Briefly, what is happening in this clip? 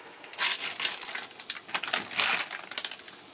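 Plastic instant-noodle packaging crinkling and tearing in several bursts.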